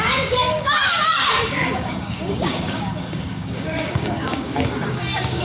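Voices of players calling and chattering across an outdoor volleyball court, loudest a high-pitched voice with a wavering pitch about half a second in. A single sharp knock a little after three and a half seconds in.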